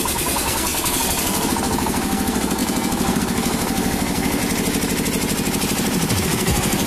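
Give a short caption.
Single-cylinder diesel engine of a three-phase generator set catching after hand-cranking.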